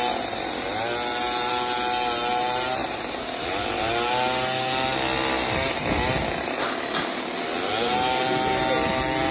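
A portable band sawmill's engine running under cutting load as the band blade goes through a log. Its pitch rises and then holds steady several times, dipping between runs.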